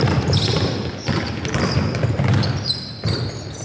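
A basketball bouncing on a gym floor during play, a sharp bounce about once a second, with short high squeaks typical of sneakers on the court.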